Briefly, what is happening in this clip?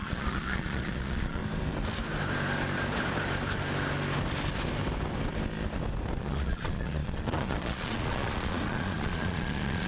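KZ shifter kart's two-stroke engine heard onboard at race pace, its note climbing under acceleration and dropping on the shifts and under braking, over and over through the corners.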